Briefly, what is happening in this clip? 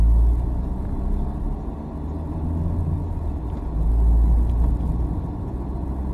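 Car engine and road rumble heard from inside the cabin.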